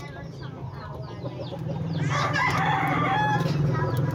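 A rooster crowing once, about two seconds in, the loudest sound here. Before it come short clucks from chickens.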